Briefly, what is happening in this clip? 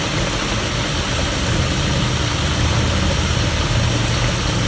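Tocino simmering in water in an aluminium wok on a gas burner: a steady bubbling over the burner's low, even hiss, as the water boils off before the meat fries.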